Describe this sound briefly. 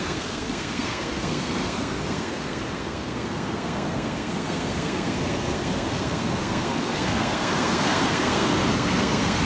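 Ocean surf: small waves breaking and washing up onto a sandy beach, a continuous rush of foam that swells and eases as each wave breaks and runs in.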